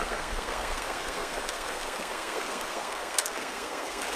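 Mountain river rushing over stones, a steady water noise, with one sharp click about three and a half seconds in.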